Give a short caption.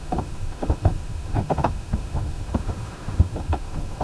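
Irregular small clicks, taps and rubs close to the microphone, as fingers handle a soft-plastic lure on its metal jig head and hook, over a low steady rumble.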